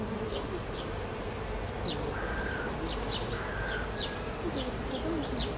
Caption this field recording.
Ukraine / Vinnytsia / project Alley 12,7 / sound #12 / children and bees